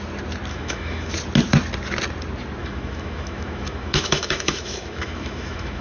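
Plastic water bottle with a balloon over its neck being handled upside down and shaken to pour cornmeal into the balloon, giving sharp plastic clicks and taps: two loud ones about a second in and a quick run of lighter ones about four seconds in.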